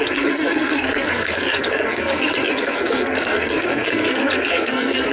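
Close-miked eating sounds: chewing and wet squelching of rice and curry, with fingers mixing rice on the plate. A dense, steady run of small wet clicks and crackles.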